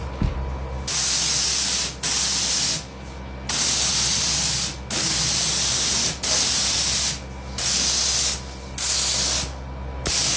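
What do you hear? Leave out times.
HVLP spray gun atomizing satin lacquer, hissing in about twenty short bursts as the trigger is pulled for each pass and released between passes.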